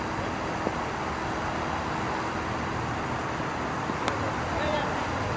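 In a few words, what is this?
shouting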